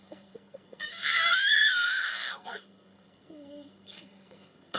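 A toddler's high-pitched squeal of delight, starting about a second in and lasting about a second and a half, wavering in pitch. A short sharp noise follows near the end.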